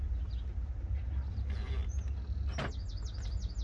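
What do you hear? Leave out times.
A small bird chirping in two runs of quick, high notes over a steady low background rumble.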